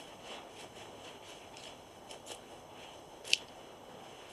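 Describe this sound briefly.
Finnish-type knife (finka) shaving a thin wooden stick: a rapid run of short scraping cuts as the blade takes off curls.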